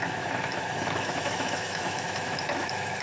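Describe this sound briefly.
A lathe running with a steady motor hum while a drill bit in a hand-held drill chuck is fed into the spinning wooden workpiece to clear its bore.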